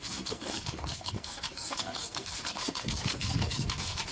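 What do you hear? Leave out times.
Boxer dog snapping and chomping its jaws rapidly at a green object held out to it, a fast, irregular run of wet clicks.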